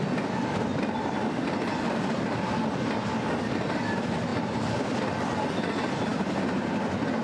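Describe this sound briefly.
Double-stack intermodal freight train of container-laden well cars rolling past at speed: a steady, unbroken rumble and clatter of steel wheels on the rails, with faint ringing tones over it.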